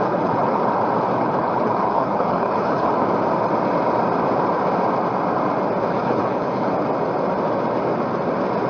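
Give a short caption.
Steady road and engine noise of a car cruising at motorway speed, heard from inside the cabin.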